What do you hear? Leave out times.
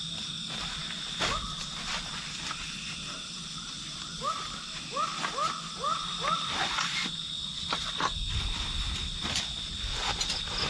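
Night chorus of frogs calling in runs of short rising chirps over a steady high-pitched drone of insects. A few sharp clicks and knocks as camp gear is handled.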